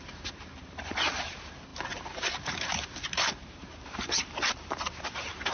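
Braided line rustling and scraping as gloved hands pull it through and tie half hitches, with a few brief louder scuffs, the sharpest about three and a half seconds in.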